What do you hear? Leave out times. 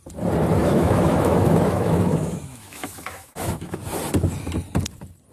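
Handling noise from a camera carried by hand: cloth rustling against the microphone, knocks and rattles, in loud irregular bursts with short quiet gaps.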